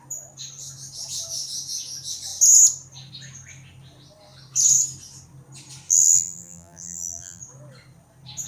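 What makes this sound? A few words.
hanging parrot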